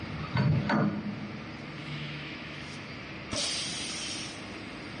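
Two sharp metal clunks as a roller workpiece is set into the chuck of an automatic circular seam welder. About three and a half seconds in comes a sudden hiss of compressed air from the machine's pneumatics, lasting about a second.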